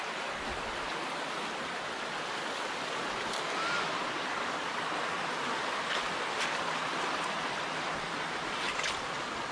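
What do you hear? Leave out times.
Shallow rocky creek rushing steadily over stones, with a few faint clicks from footsteps on the rocks.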